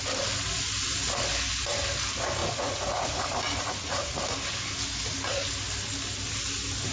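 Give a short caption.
Steel slotted spatula stirring cooked potatoes and peas in a steel kadai, scraping and clinking against the metal at irregular intervals over a steady sizzle from the pan.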